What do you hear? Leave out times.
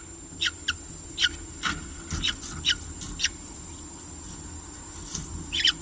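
Peregrine falcons calling at the nest during a prey delivery.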